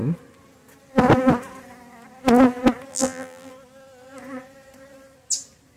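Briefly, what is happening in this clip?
Honeybees on an open brood frame buzzing in a steady low hum.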